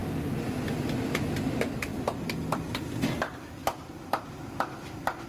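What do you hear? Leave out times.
Puris deep-frying in a large karahi of hot oil over a gas burner.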